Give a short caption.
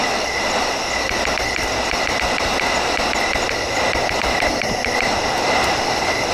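Smartphone on-screen keyboard tap clicks in quick runs of several presses as a chat message is typed.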